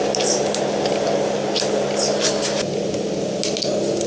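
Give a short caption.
Irregular light clicks and taps of plastic shotgun shell hulls and plastic wads being handled, set down and pushed into the hulls on a wooden table.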